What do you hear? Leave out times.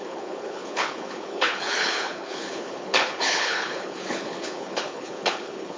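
Thumps and slaps of a person doing burpees on a yoga mat laid over a tile floor: hands landing on the mat, feet kicking back into a plank and landing from jumps.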